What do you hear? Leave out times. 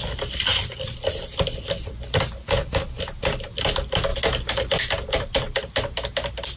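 Stir stick clicking and tapping against the sides of a clear plastic cup while acrylic pouring paint is stirred briskly: a quick, uneven run of many small clicks.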